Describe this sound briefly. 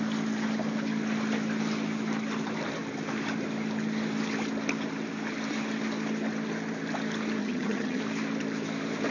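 A steady motor hum, unchanging throughout, with light wind and water noise over it.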